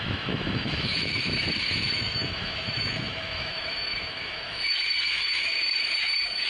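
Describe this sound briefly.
Passenger train slowing into a station, heard from an open carriage window.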